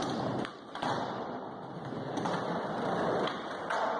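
Skateboard wheels rolling on a concrete floor, broken by several sharp clacks of the board striking the ground. The loudest clacks come about a second in and near the end.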